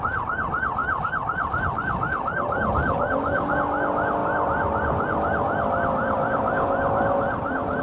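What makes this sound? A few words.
siren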